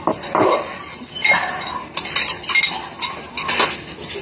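A metal spoon clinking and scraping in a ceramic bowl, then dishes and utensils clattering: a string of separate sharp clinks and knocks, some with a short ring.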